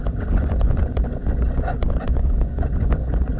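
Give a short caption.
Loud, steady low rumble and rattle picked up by a camera mounted on a moving wheelchair.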